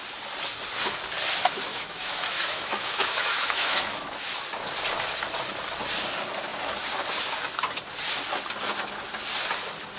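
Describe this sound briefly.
Kei truck driving on a rough dirt farm track, heard from inside the cab: a steady engine hum under road and tyre noise, with frequent rattles and knocks from the cab and load over bumps.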